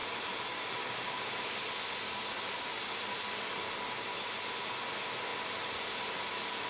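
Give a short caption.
Steady hiss of a −10 degree cold-air blast mixed with the steady whine of a CNC spindle at 6000 rpm, as an indexable carbide-insert engraving tool cuts acrylic 0.6 mm deep.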